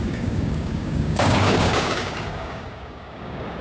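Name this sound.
thunder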